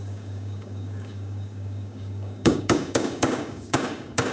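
Hammer driving a nail into a sheet of masonite hardboard. About two and a half seconds in come about seven quick, sharp taps in under two seconds.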